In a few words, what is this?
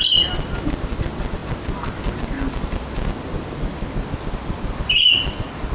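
lorikeet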